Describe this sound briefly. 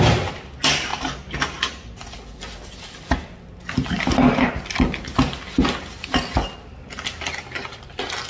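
Bubble-wrapped LED floor-lamp tubes and plastic parts bags being handled on a stone countertop: irregular knocks and clinks as the tubes are set down and shifted, with rustling of bubble wrap and plastic.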